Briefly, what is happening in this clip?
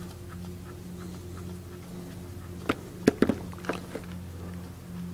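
Hold-down nut on a Cummins 5.9L fuel crossover tube being worked off by hand. There are faint light ticks.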